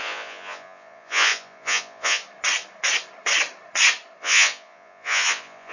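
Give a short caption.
Kitchen knife slicing through a sheet of glossy catalogue paper held in the air: a cut test of the edge's sharpness. Two longer swishing slices.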